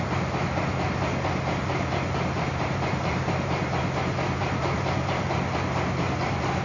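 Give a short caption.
Tong Yang band sawmill running steadily: a constant motor hum under an even, rattling mechanical whir.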